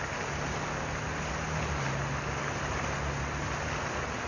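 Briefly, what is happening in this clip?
Fountain jets and sprays falling into a basin, a steady splashing rush of water.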